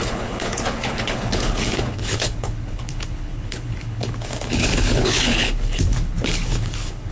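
Cardboard shipping box being handled and its packing tape slit and torn open, with scattered small knocks and clicks. A louder stretch of tearing comes about four and a half seconds in.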